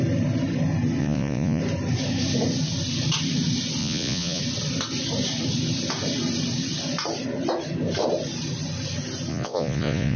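Noodles and shredded cabbage sizzling in a hot iron wok while a metal ladle stirs and scrapes them, with several short scrapes and knocks of the ladle against the wok, most of them close together near the end.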